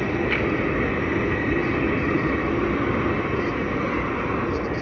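Steady rushing noise of an LPG gas burner firing under a large covered cooking pot of water being heated.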